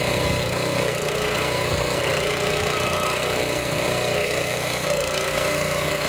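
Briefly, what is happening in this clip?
Pressure washer running steadily under load while its wand sprays foam, a constant machine drone with the spray hiss over it.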